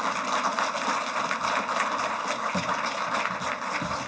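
Audience applauding: steady clapping from many hands.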